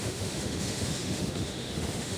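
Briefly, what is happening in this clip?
Loud, steady rumble of a vehicle driving at speed, with wind buffeting the outside-mounted microphone.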